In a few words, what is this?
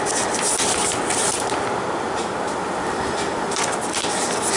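paper pages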